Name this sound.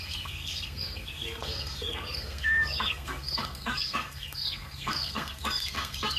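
duckling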